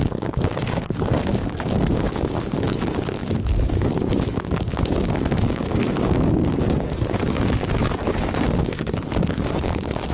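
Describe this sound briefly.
Fingertips rubbing and scratching plastic wrap stretched over a microphone grille, right on the mic: a loud, dense, continuous crackling and rustling.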